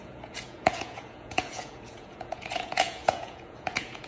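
A utensil stirring thick conditioner and hair dye in a plastic takeout container, clicking and knocking against its sides in irregular taps about twice a second.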